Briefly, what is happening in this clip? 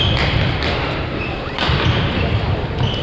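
Badminton hall.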